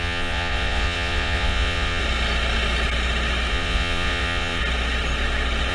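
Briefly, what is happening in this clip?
Jarcrac Dual forwarder's diesel engine running steadily under hydraulic crane load as the Nisula/FTG P30 crane unloads pulpwood, with a few sharp knocks of logs and grapple.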